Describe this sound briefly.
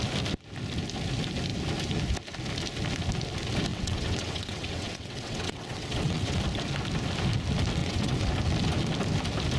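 Steady rain with a low rumble underneath during a thunderstorm.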